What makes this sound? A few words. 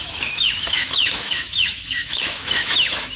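birds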